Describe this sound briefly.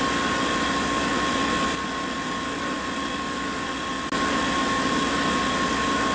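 Small brushed DC motor on a toy borewell drilling rig running steadily with a high whine, its loudness stepping up and down several times.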